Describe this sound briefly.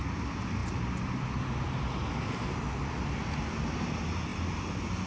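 Steady outdoor background noise, a low rumble with an even hiss, dotted with faint light ticks.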